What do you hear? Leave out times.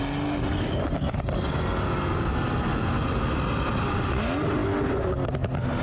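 Porsche 991.2 Carrera 4S twin-turbo flat-six with a Fi valvetronic exhaust and catless downpipes, accelerating hard: the exhaust note climbs in pitch and drops back at each of several upshifts.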